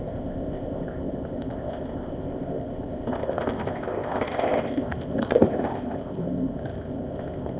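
A bass boat's electric trolling motor hums steadily, with several held tones. From about three to six seconds in, a louder rushing, splashing noise with clicks rides over the hum.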